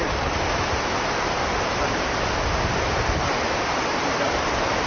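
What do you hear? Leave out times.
Steady, even rushing noise with no distinct events. The low end flickers unevenly throughout.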